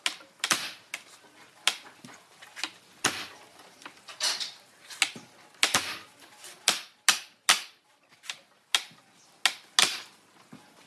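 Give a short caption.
Steel pipe clamps being set and tightened.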